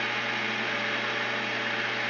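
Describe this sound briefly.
South Bend 1307 metal lathe running at about 800 RPM while a carbide straight turning tool takes a 40-thousandths cut on a steel rifle barrel at a very slow feed: steady motor and drive hum under the cutting noise.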